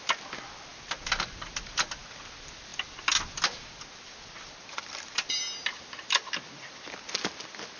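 Rummaging in a bus's side storage bay: a run of short knocks, clicks and clatter as things are moved about, with a brief high ringing rattle about five and a half seconds in.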